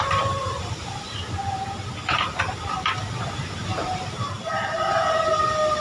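A few faint plastic clicks as RCA audio and video plugs are pushed into the TV's AV jacks, then a rooster crowing in the background, one long, slightly falling call near the end.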